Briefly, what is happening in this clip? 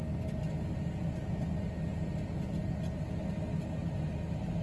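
Steady low rumble of harvest machinery heard from inside a tractor cab, with a faint steady whine over it: the tractor pulling a grain cart and a John Deere combine running alongside, its unloading auger pouring wheat into the cart.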